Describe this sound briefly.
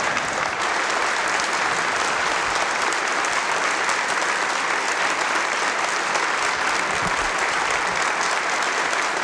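A large crowd giving a standing ovation.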